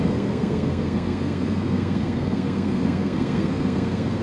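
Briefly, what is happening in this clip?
Ferrari 458 Spider's naturally aspirated V8 running steadily at cruising speed, mixed with road noise.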